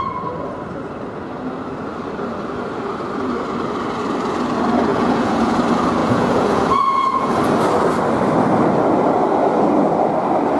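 Peppercorn A1 class steam locomotive 'Tornado' running through at speed: its whistle ends just after the start and sounds again briefly about six and a half seconds in, while the sound of the locomotive working hard grows steadily louder as it approaches and passes.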